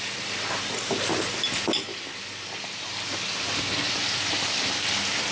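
Steady sizzling hiss, with a few sharp clicks and knocks between about one and two seconds in.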